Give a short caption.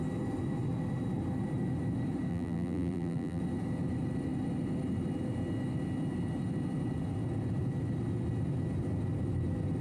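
Steady, loud airliner noise from an Airbus A321 in flight with its CFM56 jet engines running: a constant rushing rumble with a few thin steady tones over it.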